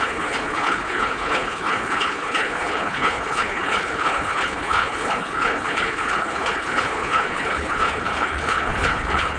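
Ceiling fan running: a steady whirring hum with a light, regular ticking about twice a second.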